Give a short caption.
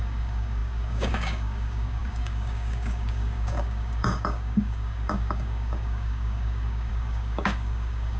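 Light knocks and clinks of a plastic funnel, an oil bottle and a plastic measuring cup against a glass quart jar as cooking oil is measured out and poured in, a handful of separate taps, over a steady low hum.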